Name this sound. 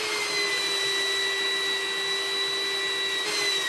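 belt sander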